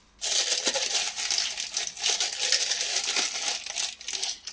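Crinkly rustling and fine crackling of a packet of bicarbonate of soda being handled as the powder is poured out, starting about half a second in and stopping just before the end.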